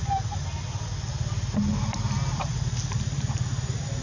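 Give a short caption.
Outdoor background ambience.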